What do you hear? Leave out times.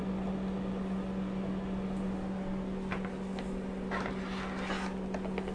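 A steady low hum, with a spoon scraping a wet batter mixture out of a measuring cup into a mixing bowl.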